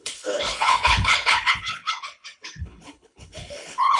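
Several people burst out laughing loudly about a quarter second in, in quick repeated pulses. The laughter fades after about two seconds, with a few low thuds under it.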